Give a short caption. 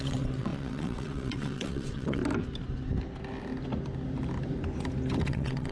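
Scattered clicks and knocks of gear being handled in a kayak.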